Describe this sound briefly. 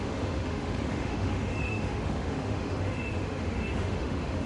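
Steady hum and rumble of a stationary Odakyu Line electric commuter train standing at the platform with its equipment running.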